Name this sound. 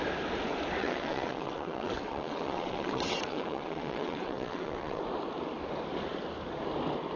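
river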